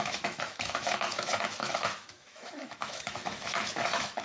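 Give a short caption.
Pug puppy scrabbling at a cardboard box: a rapid run of claw scratches and taps on the cardboard and floor.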